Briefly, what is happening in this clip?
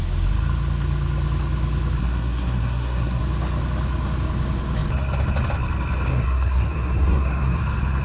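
Ford Pinto wagon's engine running at low speed while towing a small camper: a steady low drone.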